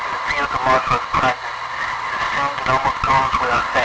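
A loud, heavily distorted voice in short phrases with brief gaps between them.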